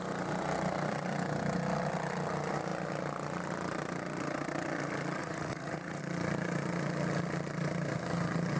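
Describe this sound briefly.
Racing lawn tractors' small engines running hard as a pack laps a dirt oval. The engine note rises and falls as the mowers pass and throttle through the turns.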